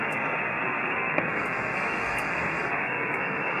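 Software-defined HF amateur radio receiver's audio: a steady hiss of band noise and static, with no signal being copied. The hiss is cut off sharply at about 3 kHz by the receive filter.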